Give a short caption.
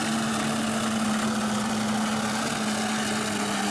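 Case IH Magnum pulling tractor's turbocharged diesel engine at full throttle under heavy load, dragging a weight-transfer sled, a loud steady drone at one held pitch.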